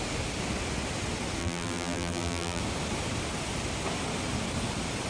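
Reichenbach Falls, a tall Alpine waterfall, rushing steadily: an even, unbroken wash of falling water.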